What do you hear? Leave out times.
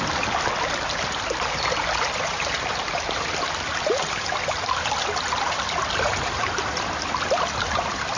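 Small river flowing over a shallow concrete sill and rocks, a steady rush of water.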